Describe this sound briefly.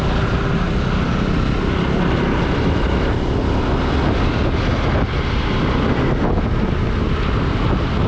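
Motorcycle engine running steadily on the move, with wind and road noise over it.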